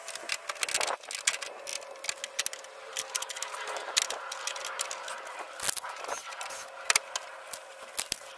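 Irregular clicks, scrapes and rattles of hands working at wiring and parts in a pool heater's open control compartment, over a faint steady hum.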